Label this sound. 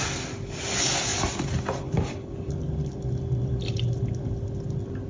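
pouring milk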